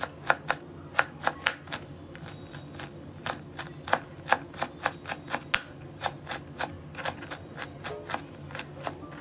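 Large kitchen knife chopping shredded banana blossom florets on a cutting board: quick, even chops, about four a second.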